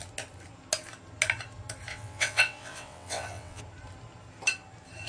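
Utensils clinking and scraping against a clear bowl and a steel cooking pot as custard-apple pulp is scraped out of the bowl into the pot: a string of irregular sharp taps over a low steady hum.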